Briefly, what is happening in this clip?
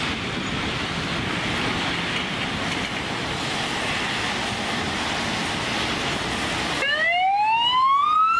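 Belgian emergency-vehicle sirens: a two-tone horn alternating high and low.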